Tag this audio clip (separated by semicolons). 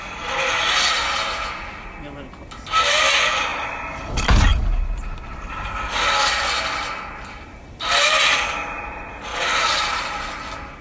creak; creaking; creaky; door; door-creaking; hinge; rusty; squeak; squeaky